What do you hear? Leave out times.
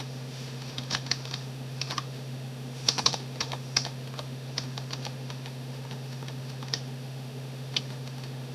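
Computer keyboard typing: irregular keystrokes, some in quick runs and some single, with a few louder key presses. A steady low hum runs underneath.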